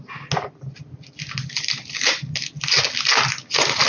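Trading-card pack wrapper being torn open and crinkled by hand: a run of rustling, crinkling bursts, faint at first and louder after the first second and a half.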